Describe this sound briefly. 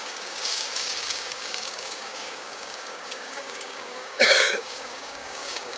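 Honeybees buzzing steadily around an opened hive as bee-covered frames are lifted out.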